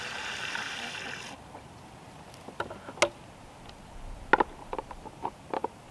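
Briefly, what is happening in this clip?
Water from a garden hose rushing into a plastic poultry waterer's tank.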